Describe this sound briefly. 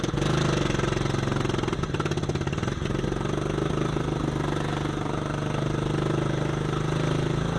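Riding lawn mower's small gas engine running with slow, even pulses.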